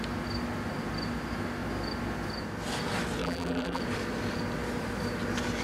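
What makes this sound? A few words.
paintbrush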